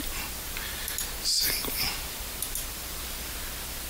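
A few faint computer mouse clicks: a pair about a second in and another pair near three seconds.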